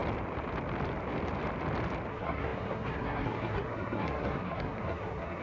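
Steady wind rushing over a sailing yacht under way and buffeting the microphone, with the wash of water along the hull.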